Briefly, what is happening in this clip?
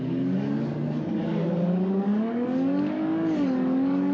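A sports car engine under way, accelerating hard with its note climbing in steps and briefly dipping at gear changes.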